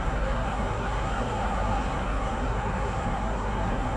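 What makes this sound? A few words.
excavator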